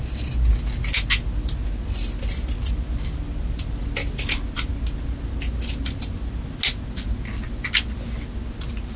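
Pinking shears snipping along the curved seam allowance of a sewn fabric pillow: irregular crisp snips with soft fabric rustling between, a louder snip about a second in and a sharper one past the middle.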